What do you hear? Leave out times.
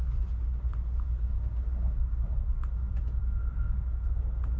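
Cabin running noise of the Kintetsu Hinotori electric express train under way: a steady low rumble, with a few faint clicks.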